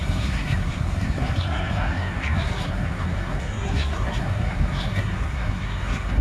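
Duckling peeping in many short, high, upward-flicking calls, with lower drawn-out calls from white domestic geese and a steady low rumble underneath. A single thump comes just before the end.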